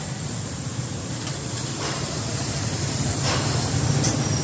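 Oxy-fuel cutting torch hissing steadily as it burns through a steel pipe, over a low rumble, with a few faint knocks.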